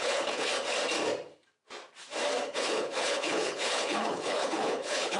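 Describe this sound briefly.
A homemade Roubo frame saw resawing a board by hand, with repeated back-and-forth rip strokes through the wood as a cut is started at a scribed edge.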